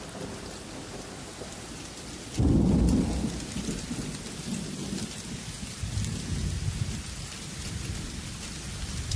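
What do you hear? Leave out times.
Thunderstorm.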